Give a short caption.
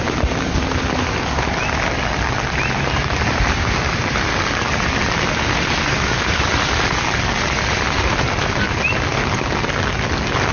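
Steady rain falling on pavement.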